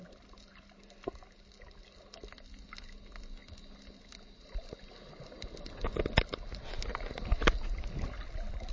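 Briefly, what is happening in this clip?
Underwater water noise heard through a GoPro's housing.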